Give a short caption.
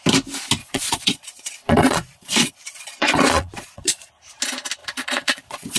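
Cabinet shelves knocking and clattering as they are set in place.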